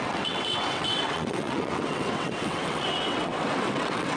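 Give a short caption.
Busy street traffic.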